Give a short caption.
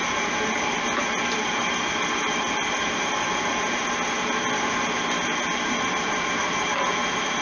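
Steady low hiss with a faint, constant high-pitched whine and a few faint ticks; no speech.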